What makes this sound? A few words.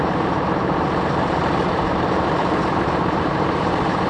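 bulldozer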